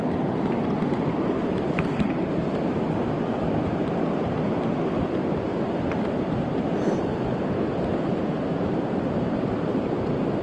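Steady rush of river water flowing over a shallow, stony bed.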